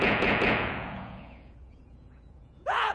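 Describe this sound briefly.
A rapid burst of gunfire, about seven shots.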